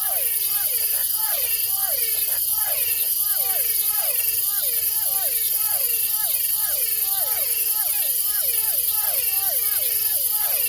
Gran Sabana, Venezuela - Toads and frogs during the night in Gran Sabana
During the night in the forest in Venezuela, frogs, toads and crickets singing...
Recorded close to Santa Elena de Uairen in Gran Sabana Venezuela.
Sound recorded by a MS setup Sennheiser Microphone MKH50+MKH30
Sound Devices 302 mixer + Sound Devices 744T recorder
MS is encoded in STEREO Left-Right
recorded in february 2011
Bolívar, Venezuela, 13 February 2011, 20:00